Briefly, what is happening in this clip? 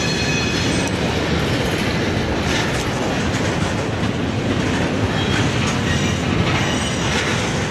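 Freight train of covered hoppers and tank cars rolling slowly past, a steady rumble with the clickety-clack of wheels over the rail joints.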